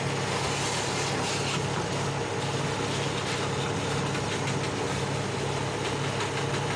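Steady running hum of engine-driven equipment, with a few light knocks and clatter from the work about a second or two in.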